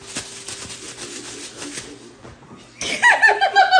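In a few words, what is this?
laughter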